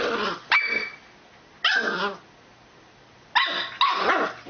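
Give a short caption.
Cocker spaniel puppy barking and growling in bursts as he plays with a spring door stop.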